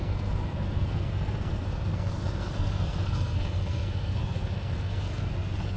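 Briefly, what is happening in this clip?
An engine idling steadily with a low, even hum.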